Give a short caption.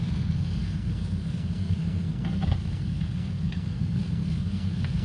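Fried rice sizzling in a nonstick wok while a wooden spatula stirs and scrapes it, with a few light scrapes, over a steady low hum.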